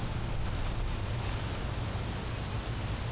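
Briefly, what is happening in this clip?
Insects buzzing in one steady high tone.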